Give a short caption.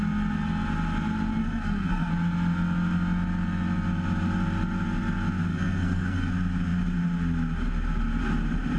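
MGA race car's four-cylinder engine running hard at racing speed, heard from the open cockpit. Its pitch rises and falls as it is driven through corners and onto a straight, over a steady rush of wind.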